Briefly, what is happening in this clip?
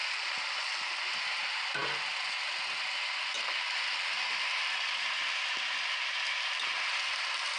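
Cauliflower and banana flower frying in hot oil in a steel karahi, with a steady sizzle. A few sharp clicks come from a spatula striking the pan as the vegetables are stirred.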